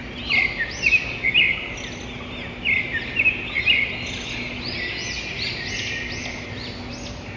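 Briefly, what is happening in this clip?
Songbirds singing in a chorus, many short chirps and trills overlapping.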